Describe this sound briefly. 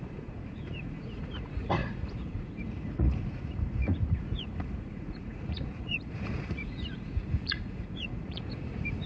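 Helmeted guineafowl calling near the microphone, with many short, high chirps scattered throughout.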